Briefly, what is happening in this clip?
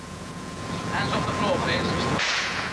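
Crowd murmuring at a race start.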